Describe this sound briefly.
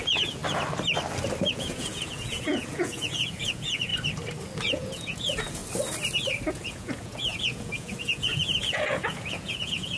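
A flock of young Cornish Cross meat chicks peeping continuously, many short high cheeps overlapping one another.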